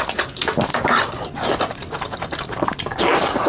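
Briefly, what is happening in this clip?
Close-miked eating.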